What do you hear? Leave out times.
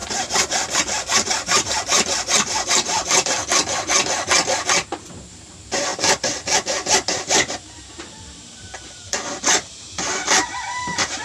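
Hacksaw cutting through orange PVC pipe in rapid back-and-forth strokes.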